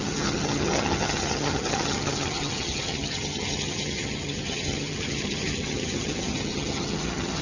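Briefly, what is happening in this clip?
Small gas-engine 4-inch wood chipper running loudly and steadily while chipping small tree limbs into shavings.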